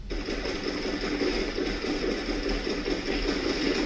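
A machine running with a loud, steady, rapid rattle, starting suddenly just after the start, with a fast regular ticking on top.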